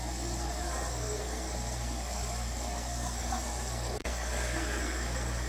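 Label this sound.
machine hum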